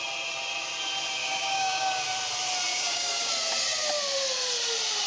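Zip-line trolley pulleys running along a steel cable with a steady whine over a hiss. The pitch sinks gradually through the second half as the rider travels away down the line.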